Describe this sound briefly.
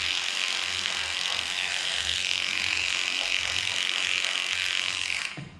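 Battery-powered dog clipper running as it shaves through a cocker spaniel's matted coat.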